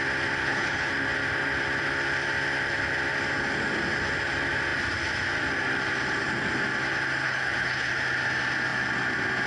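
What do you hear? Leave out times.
Romet CRS 50/80 motorcycle's small single-cylinder engine running while riding.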